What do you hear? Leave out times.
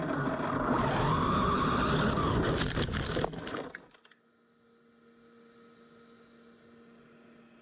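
Onboard sound of an Arrma Limitless RC car's brushless electric motor and drivetrain at full speed on asphalt: a whine rising in pitch over loud wind and tyre roar, falling away and rising again later.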